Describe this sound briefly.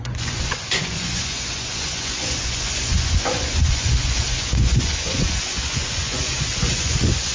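Shrimp sizzling on a flat-top griddle.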